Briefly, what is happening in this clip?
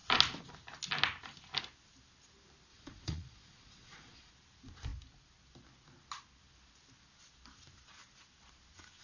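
Tarot cards being handled on a table.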